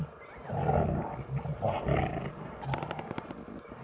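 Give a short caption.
Brown bears growling.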